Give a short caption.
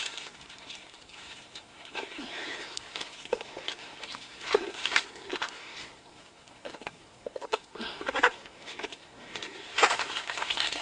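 Low, fairly quiet sound with scattered soft clicks and short, faint snatches of voices.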